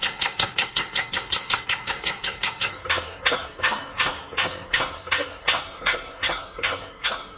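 Small steam-powered boiler feed pump running with a regular beat, one sharp stroke sound per cycle. It goes at about four strokes a second, then slows to about two a second a little after two and a half seconds in.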